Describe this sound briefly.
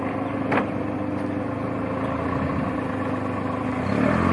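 A motor vehicle's engine hums steadily.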